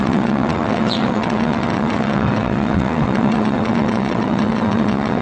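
Steady low hum and road noise of a slowly moving vehicle, with a short high bird chirp about half a second in.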